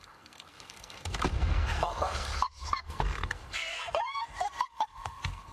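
A car's rear door pulled shut from inside and slammed, one sharp bang about two and a half seconds in, followed by high squealing voices.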